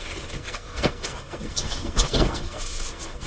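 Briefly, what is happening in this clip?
Cloth wiping and rubbing over plastic Bose Acoustimass cube speakers, with irregular handling clicks and knocks as the cubes are turned and set down.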